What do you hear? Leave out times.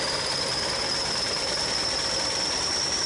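Diesel-hauled passenger train rolling past at low speed, coaches clattering over the rail joints.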